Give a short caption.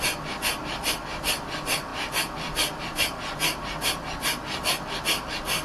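Kapalabhati breathing.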